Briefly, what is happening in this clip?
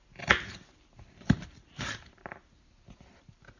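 Kitchen knife chopping a red onion on a wooden cutting board.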